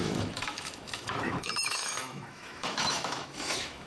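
Small wrench clinking and clicking against the adjustment bolt and jam nut of a sickle-bar blade coupling as the bolt is snugged in a hair. A short ringing clink of metal comes about one and a half seconds in.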